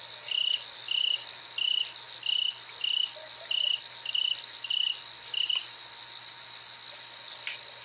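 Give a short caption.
Night chorus of crickets: a steady high-pitched trill.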